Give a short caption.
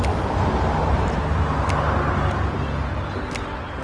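Outdoor background noise: a steady low rumble with a few faint clicks.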